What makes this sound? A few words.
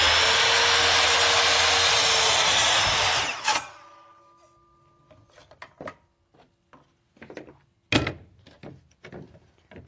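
miter saw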